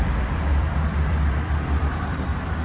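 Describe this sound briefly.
A vehicle driving past on the road.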